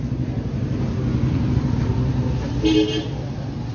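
Steady low traffic rumble, with one short vehicle horn toot about three seconds in.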